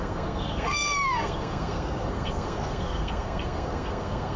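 A kitten mewing once, a single high call about a second in that rises and falls in pitch, over steady low background noise.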